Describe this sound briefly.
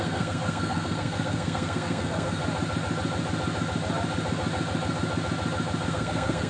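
Homemade bandsaw sawmill driven by a HAITA engine, running steadily. There is a fast, even engine pulse and a steady high whine.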